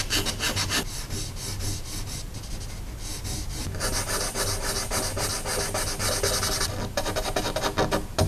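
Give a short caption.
Charcoal scratching across medium-surface drawing paper in rapid hatching strokes.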